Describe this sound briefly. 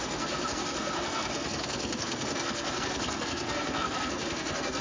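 Engine-driven sugarcane juice machine running steadily, a fast, even chugging as its ribbed steel rollers crush a bundle of cane and squeeze out the juice.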